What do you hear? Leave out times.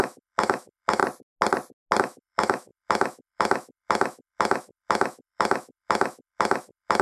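Horse hoofbeats at a walk.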